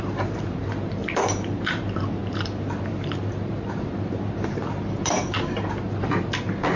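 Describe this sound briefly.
A metal fork clinking and scraping against a plate in sharp, irregular clicks, a few of them much louder, mixed with close-up chewing of crunchy green mango.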